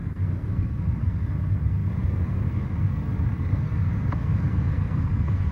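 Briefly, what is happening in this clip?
Tractor's diesel engine running steadily under load as it pulls a mounted plough through the ground.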